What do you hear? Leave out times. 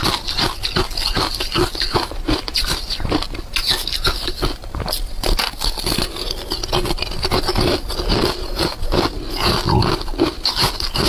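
Carbonated ice cubes bitten off a frozen cluster and crunched between the teeth close to a lapel microphone: a dense run of sharp cracks and crackles.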